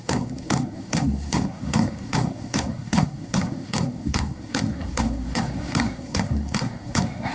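Steady, evenly spaced hammer blows, about two and a half a second, beating on a rifle action frozen shut with ice to knock it loose.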